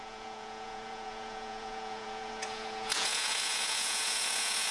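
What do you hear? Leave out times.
ESAB EM 210 MIG welder's cooling fan running with a steady hum.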